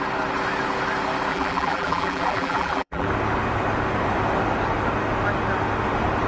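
A garbage truck's diesel engine idling steadily under street traffic noise, with a split-second total dropout of the sound about two and a half seconds in.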